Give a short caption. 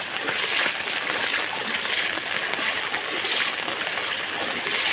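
Rain falling on a flooded street.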